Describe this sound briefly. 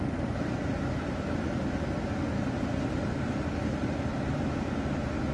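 Steady low hum of a car idling, heard from inside its cabin while it waits in traffic.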